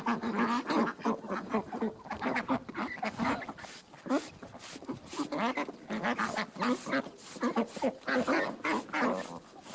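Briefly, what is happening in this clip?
A flock of domestic ducks quacking continuously in many short, overlapping calls as they crowd round to be fed.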